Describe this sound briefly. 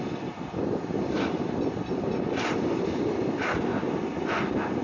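LMS Stanier Class 5MT 4-6-0 steam locomotive starting away, its exhaust chuffing in sharp beats that come quicker and quicker, over a steady low rumble.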